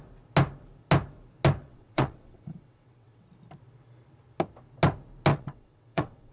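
Small hammer tapping a pin punch, metal on metal, to drive the extractor roll pin back into a 9mm AR-15 bolt. Five sharp taps at about two a second, a pause of about two seconds, then four more taps.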